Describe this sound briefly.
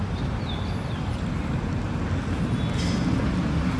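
Steady low outdoor rumble.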